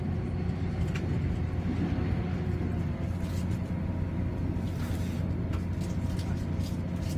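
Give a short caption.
Steady low rumble inside a moving train carriage, its wheels running on the rails, with faint steady whining tones from the running gear above it.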